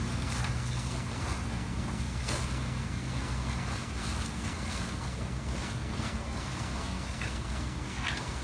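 Wind rushing over the microphone and water washing past the hull of a sailboat under way, over a steady low hum.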